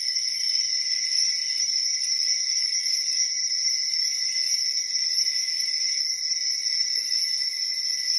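Hand-held altar bells shaken without a break by an altar server, a steady high ringing that stops near the end and dies away. The ringing marks the elevation of the host at the consecration.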